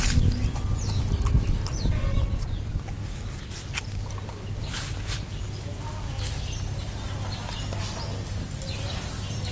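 A dog eating rice from a steel bowl: chewing and mouthing the food, with a few sharp clicks, two of them close together about halfway through.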